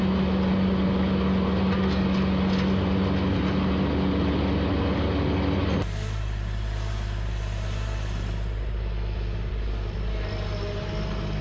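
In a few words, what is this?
diesel engine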